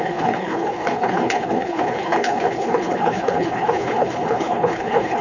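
Britânia Multi Pane bread maker running its kneading cycle: the motor and paddle hum steadily as they work bread dough, with irregular light knocks every second or so.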